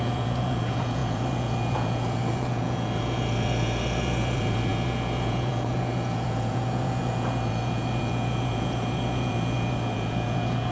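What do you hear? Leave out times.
A 1/3 hp Tecumseh hermetic fridge compressor running with a steady hum, its motor running hot on a temporary flush oil charge to mix old and new oil.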